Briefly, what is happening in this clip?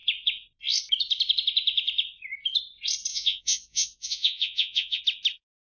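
Bird-lure recording of kapas tembak birds calling noisily: fast, high trills broken by sharp rising chirps, the phrases repeating over and over.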